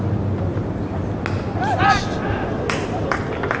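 A single sharp crack of a cricket bat striking the ball about one and a half seconds in, over a steady low hum of ground ambience, followed by a brief faint call from a voice.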